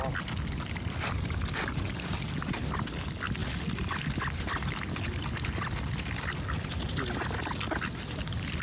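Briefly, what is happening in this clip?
Canada geese and mallard ducks feeding close by: many irregular short clicks of bills pecking and dabbling at seed on wet, icy ground, with occasional duck calls.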